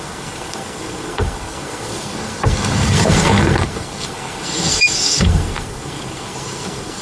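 Close handling noises: sharp clicks about one and two and a half seconds in, then about a second of rustling with a brief whir, followed by a short high blip and a knock.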